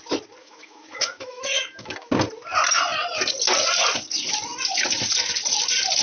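A few brief knocks and scrapes, then about two and a half seconds in, tap water starts running into a stainless steel sink while a scrub sponge is rinsed under the stream.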